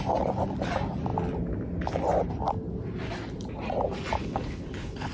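Soft irregular rustling and a few sharp clicks from a handheld phone being moved about while filming, over a faint steady low hum.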